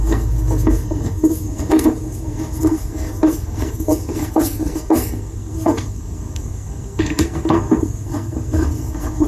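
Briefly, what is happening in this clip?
Screws being turned into a subwoofer cabinet panel with a hand screwdriver: scattered clicks and taps from the screwdriver and screws.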